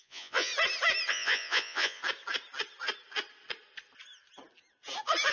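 High-pitched laughter: a rapid run of short 'hee' notes, about five a second, breaking off briefly about four and a half seconds in and then starting again.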